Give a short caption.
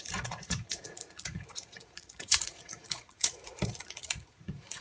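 Irregular small clicks, crinkles and taps of fingers handling a tiny circuit board and peeling insulating tape off its small transformer.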